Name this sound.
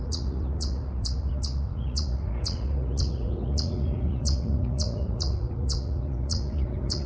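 animal chirp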